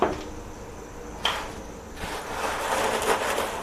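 Dry noodles dropped by hand into a pot of boiling water: faint rustling with a couple of light taps, the rustle growing a little louder about two seconds in.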